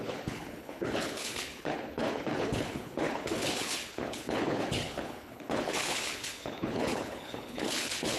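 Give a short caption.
Fireworks going off in a steady run of bangs, each with a trailing echo.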